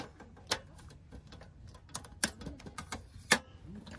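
A series of irregular sharp clicks and taps of small hard objects being handled, about a dozen in four seconds, the loudest about three and a half seconds in.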